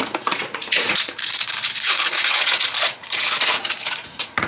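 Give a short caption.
Chef's knife cutting an apple on a wooden cutting board in two runs of rapid, even strokes.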